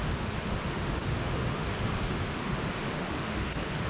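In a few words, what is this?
outdoor ambience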